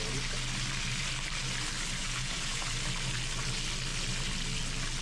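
Small whole mojarra fish frying in hot oil: a steady sizzle, with a low steady hum underneath.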